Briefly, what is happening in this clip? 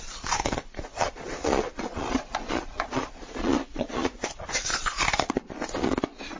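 Carbonate ice being bitten and chewed: a continuous stream of crisp, crackling crunches as the frozen discs break between the teeth.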